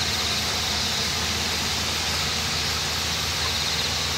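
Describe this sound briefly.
Steady outdoor ambience over open farmland.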